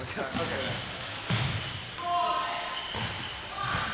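A few heavy thuds on a hardwood gym floor, the loudest about one and a half seconds in, with a brief squeal near the middle, ringing in a large hall amid background voices.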